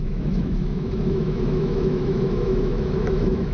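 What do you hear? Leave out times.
Motorcycle cruising at low, steady speed: an even engine drone mixed with wind rushing over the camera microphone, with no gear changes or revs.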